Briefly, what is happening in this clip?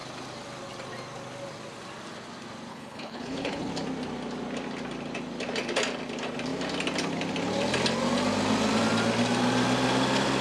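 Propane-fuelled forklift engine running as the forklift drives past, revving up and back down.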